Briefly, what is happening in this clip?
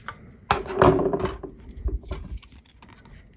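Hard 3D-printed plastic parts being handled and fitted together: scattered small clicks, taps and scrapes.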